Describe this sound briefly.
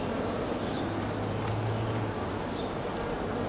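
Honeybee workers humming steadily in an open hive, a low even drone that swells at times.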